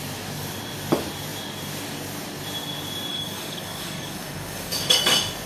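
Steady shop background noise, a sharp click about a second in, and near the end a brief high ringing clatter of metal spoons against a glass sundae bowl.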